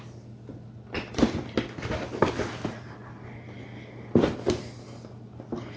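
A cardboard box being handled and turned over in the hands: a cluster of knocks and scrapes about a second in, then two more knocks about four and a half seconds in, over a steady low hum.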